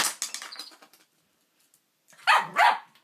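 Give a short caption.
Cavalier King Charles Spaniel barking and growling in play with a toy.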